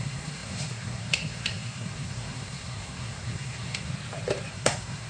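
Water with cut spring onion bubbling in a frying pan on a gas stove, over a steady low rumble, with several light clicks, the sharpest near the end.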